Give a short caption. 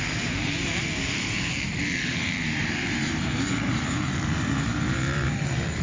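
Several motocross dirt bike engines racing, their pitch rising and falling over and over as the riders accelerate and back off.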